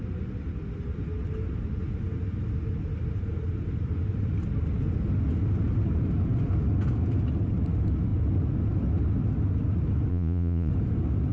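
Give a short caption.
Boeing 787-8 jet engines spooling up to takeoff thrust, heard from inside the cabin.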